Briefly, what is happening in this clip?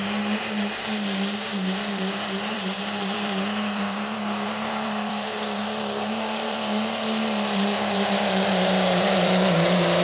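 Modified diesel pickup truck's engine running at high, steady revs under full load as it pulls a weight sled at a truck pull.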